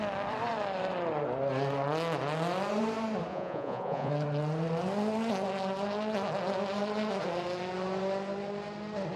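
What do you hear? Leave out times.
Rally car engines revving hard, the pitch climbing and dropping back again and again through gear changes as the cars accelerate and brake.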